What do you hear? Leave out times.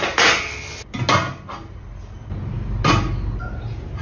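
Kitchen tap running into a stainless-steel sink while it is rinsed and wiped by hand.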